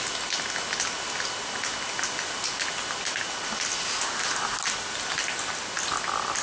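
Northern Inuit puppies eating wet food from a bowl: faint, irregular chewing and small wet clicks. One sharper click about four and a half seconds in is the loudest sound.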